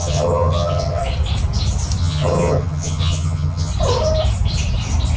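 Pet cat meowing softly three times, short calls a second or two apart, the first rising in pitch. Faint light ticks run throughout.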